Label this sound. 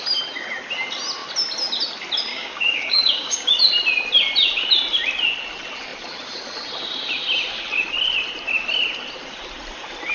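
birds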